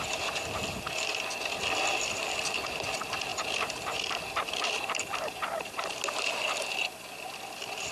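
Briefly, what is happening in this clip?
Caged decoy red-legged partridge calling.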